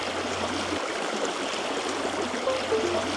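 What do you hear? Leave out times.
Shallow river current running steadily over stones, a constant rushing of water.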